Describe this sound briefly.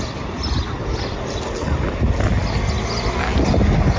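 Wind buffeting the microphone in gusts, with road traffic noise.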